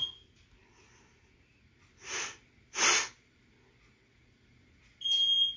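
Fire alarm panel being reset: a button click with a short high-pitched piezo beep at the start, then a louder half-second steady beep about five seconds in as the panel initializes. Two short breathy puffs of noise come in the middle.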